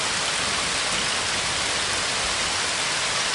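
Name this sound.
rain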